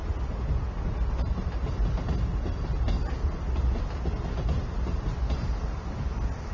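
A train running past on the tracks: a steady rumble with a few faint clicks.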